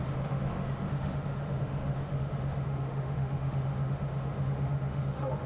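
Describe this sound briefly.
Cabin sound of a city bus under way: the engine and drivetrain drone as a steady run of low tones that shift in pitch, over road rumble, with faint thin higher tones.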